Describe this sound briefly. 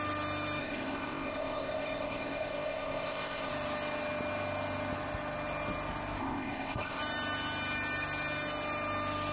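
ATC CNC wood router's spindle running with a steady high whine as its bit cuts into a wooden door panel.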